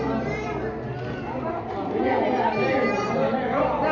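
Crowd of adults and children talking and calling out over one another: lively group chatter.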